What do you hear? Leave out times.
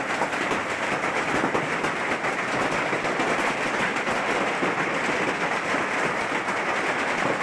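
Heavy rain and hail pouring down in a dense, steady patter.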